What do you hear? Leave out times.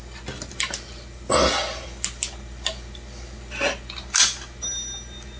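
Light scraping and a short rustle.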